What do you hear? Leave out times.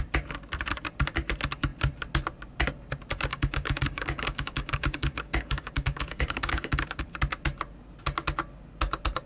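Fast, continuous typing on a CIY X77 mechanical keyboard with its stock Jixian Brown tactile switches and stock PBT keycaps: a dense, rapid run of key clacks broken by a few brief pauses.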